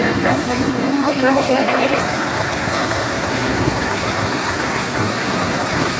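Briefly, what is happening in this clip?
Small stream running fast down a narrow rocky channel, a steady rushing of water.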